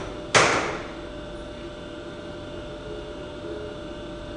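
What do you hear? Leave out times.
Metal knocks and clanks from handling the cracked bell on its steel swage block.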